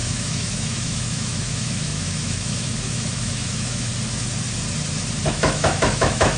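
A spatula knocking and scraping in a kadai of frying tomato masala, a quick run of about seven knocks near the end, over faint sizzling and the steady low hum of the kitchen chimney's fan.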